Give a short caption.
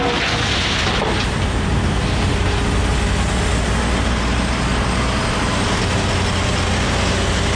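Diesel engines of a Volvo EWR150E wheeled excavator and a Volvo FMX truck running steadily at work during loading.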